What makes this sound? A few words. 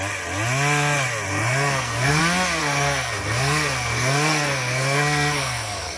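chainsaw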